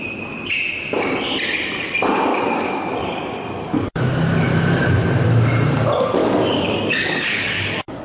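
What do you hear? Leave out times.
Tennis balls struck by rackets and bouncing during a rally, with the hits and bounces echoing in a large covered hall.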